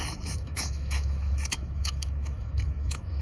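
Cooked mantis shrimp shell cracking and crunching as it is bitten and pulled apart at the mouth: a run of sharp, irregular crackles and clicks over a steady low hum.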